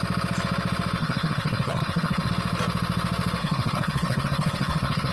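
Small engine of a tracked motor wheelbarrow idling with a steady, rapid, even putter, with a couple of faint knocks from manure being shovelled into the bin.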